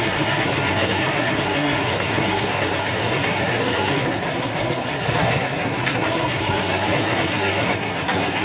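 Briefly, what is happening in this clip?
Backhoe's diesel engine running steadily, heard from inside the cab while the machine works.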